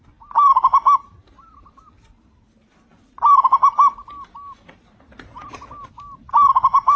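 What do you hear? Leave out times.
Zebra dove (perkutut) singing.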